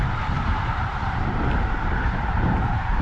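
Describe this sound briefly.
Wind buffeting the microphone: a steady low rumble with an even hiss above it.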